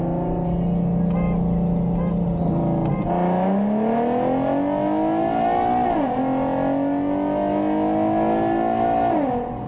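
Nissan 370Z's 3.7-litre V6 with a full aftermarket exhaust and intakes, heard from inside the cabin. It holds steady at a 20 mph roll, then about three seconds in goes to full throttle and the engine note climbs. The seven-speed automatic makes two quick upshifts, one past the middle and one near the end.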